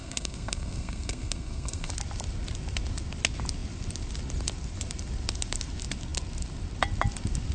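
Mashed eggplant frying in oil in a cast-iron skillet over a wood fire: steady sizzling with many sharp pops and crackles throughout.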